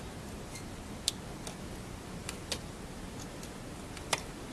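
Scattered small clicks and ticks of the old battery pack and its wires being handled and worked loose inside the flashlight's plastic housing, with a sharper cluster of two or three clicks near the end.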